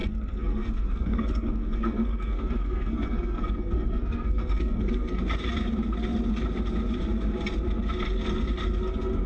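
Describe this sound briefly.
Subaru rally car's flat-four engine pulling hard through the gears, heard inside the stripped cabin over steady tyre and road rumble. Gravel and stones rattle against the underbody in many short clicks.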